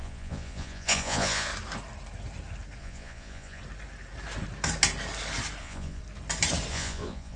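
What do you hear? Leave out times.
Metal spatula scraping and stirring chunks of jackfruit and pork in a steel wok, over a soft sizzle of the simmering sauce.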